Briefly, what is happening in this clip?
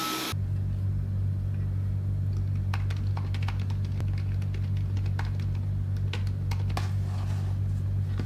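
A pen writing on the page of a spiral-bound journal: scattered light scratches and taps over a steady low hum.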